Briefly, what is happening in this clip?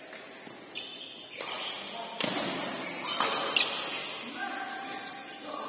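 Indistinct voices talking in the background.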